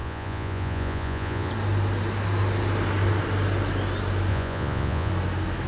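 Steady low rumble in the background, with a few faint high ticks around the middle.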